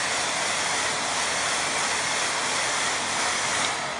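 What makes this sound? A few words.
hair dryer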